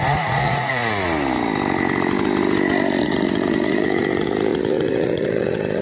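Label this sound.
chainsaw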